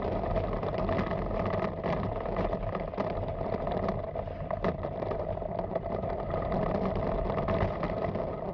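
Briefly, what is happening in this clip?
PAX mine-train roller coaster running on its steel track: a steady loud rumble and rattle of the train's wheels, with frequent small clacks.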